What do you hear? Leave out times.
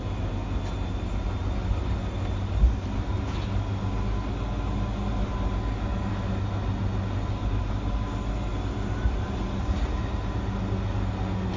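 Mercedes-Benz Citaro C2 city bus heard from inside the passenger cabin while under way: steady engine and road rumble with scattered rattles and knocks.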